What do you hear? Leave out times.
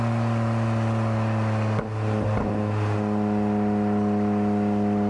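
BMW M3's twin-turbo inline-six engine under hard track driving with a six-speed manual.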